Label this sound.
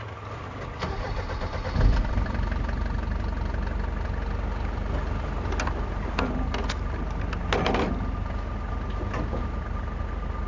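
vehicle engine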